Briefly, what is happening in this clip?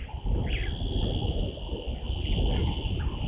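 Outdoor bush ambience: scattered short bird chirps over a steady high-pitched drone and a low rumble.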